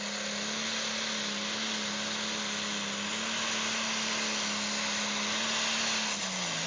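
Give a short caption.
The turbocharged diesel engine of a John Deere Pro Stock pulling tractor running at full power, dragging the weight sled down the track.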